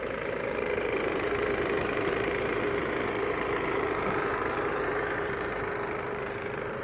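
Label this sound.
van engine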